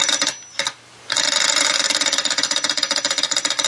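Alcohol-fired model Stirling engine clattering with a rapid mechanical ticking as its flywheel is flicked: a short burst that dies away, then about a second in it catches and keeps ticking steadily. The burner is barely heating it enough to keep it going.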